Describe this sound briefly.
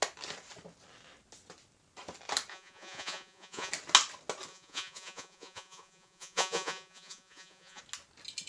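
Plastic packaging being crinkled and handled, in irregular crackling bursts with brief pauses.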